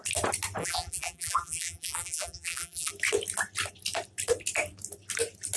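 Shallow bathwater splashing and lapping in a tub as a Cape monitor lizard paddles and walks through it, in quick irregular splashes and drips.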